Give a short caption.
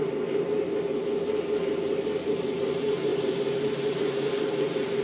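N-scale model trains running on the layout: a steady whir of small locomotive motors and wheels on the track.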